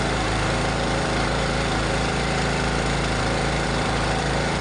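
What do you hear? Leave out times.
The 7-horsepower single-cylinder engine of a Swisher 22-ton log splitter running steadily, with slight shifts in its note now and then.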